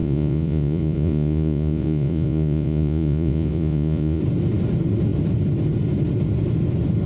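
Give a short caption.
Steady cabin noise of a Boeing jet airliner descending, heard from inside the cabin beside the engine: a constant low rumble of engines and airflow.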